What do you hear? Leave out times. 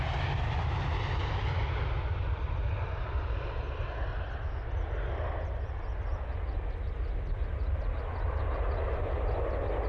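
Boeing 737-800's twin CFM56-7B turbofans at takeoff thrust during the takeoff roll.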